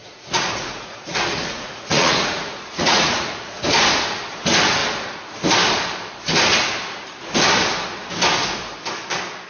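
Loud, evenly spaced banging: about a dozen heavy slams a little under a second apart, each dying away before the next.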